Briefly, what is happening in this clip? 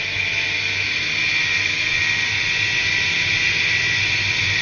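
Polaris Indy snowmobile's two-stroke engine and track running at trail speed with a steady high whine.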